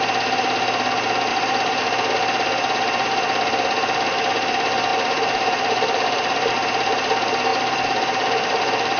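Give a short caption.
Home-movie film projector running steadily: an unchanging mechanical whir with a few constant tones, the only sound on the transfer of a silent home movie.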